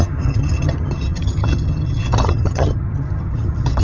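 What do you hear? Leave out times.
Irregular scraping and rubbing of hard objects with sharp clicks scattered through, over a steady low rumble.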